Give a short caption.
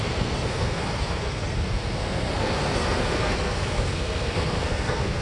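Water rushing through a dam spillway, an even, unbroken rush of noise.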